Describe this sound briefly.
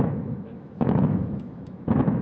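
Daytime aerial firework shells going off in a rapid series.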